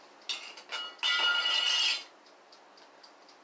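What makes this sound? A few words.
dishes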